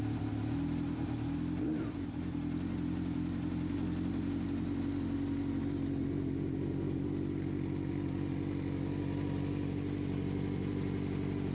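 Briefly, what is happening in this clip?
1991 Honda Nighthawk 750's air-cooled inline-four idling steadily through a Vance & Hines 4-into-1 exhaust, on a little choke because it is still cold.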